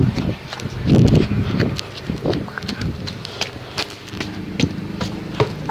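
Irregular footsteps mixed with the rustling and knocking of a handheld phone being carried along. The loudest thump comes about a second in.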